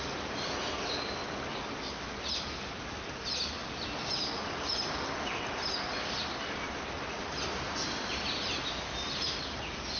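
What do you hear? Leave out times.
Birds chirping now and then, short high calls scattered throughout, over a steady hiss of outdoor background noise.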